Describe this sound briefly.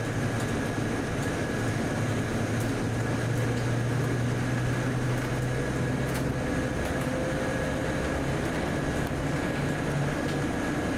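Inside a Volvo B8RLE bus under way: the rear-mounted diesel engine's hum and road noise.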